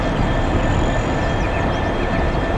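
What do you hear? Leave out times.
Diesel locomotives idling in a rail yard: a steady low rumble and hum with a thin steady whine above it.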